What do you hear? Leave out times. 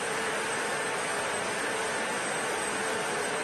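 Steady, loud noise of production-line machinery in a cathode-ray-tube factory, an even rush with a steady hum and whine.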